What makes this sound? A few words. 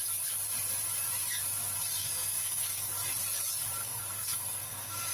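stir-fry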